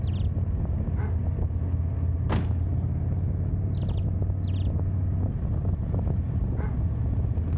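Touring motorcycle engine running steadily at cruising speed, low-pitched and even, with wind noise over the microphone. A single sharp click about two and a half seconds in.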